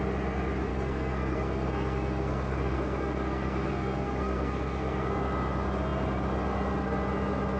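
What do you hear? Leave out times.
Case 100 HP tractor's diesel engine running steadily at a constant speed, heard from on board the tractor as it drives through a flooded paddy field.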